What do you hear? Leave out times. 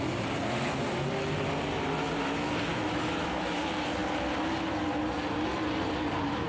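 Engines of a field of dirt-track race cars running as the pack circles the track.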